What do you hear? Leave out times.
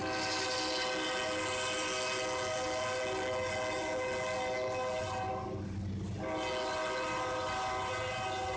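Kansas City Southern de México freight train rolling past, its cars rumbling by. Over this a locomotive air horn sounds a chord in four long blasts separated by short breaks.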